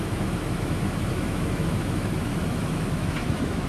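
Steady rush of the bus's air-conditioning blowers running on high, with the low hum of the idling 6.7-litre diesel engine underneath, heard inside the passenger cabin.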